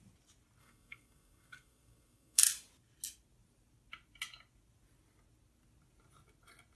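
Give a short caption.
Scattered small clicks and taps of a screwdriver and screws as two screws are taken out and a computer's circuit board and case are handled.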